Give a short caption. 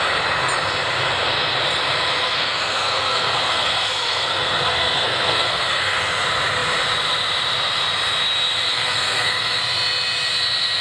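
Boeing 757-200 jet engines running at low power with a steady roar and whine.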